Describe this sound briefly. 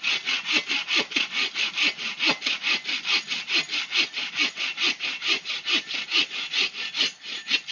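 Hand saw cutting through a dry dead log in quick, even back-and-forth strokes.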